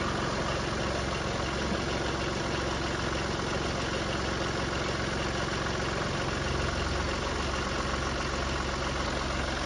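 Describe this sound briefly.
BMW 116d diesel engine starting with a brief flare in revs.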